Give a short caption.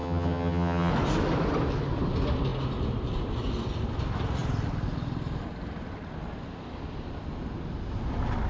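Motorbike engine running on the move, its pitch stepping up and down, over road and wind noise.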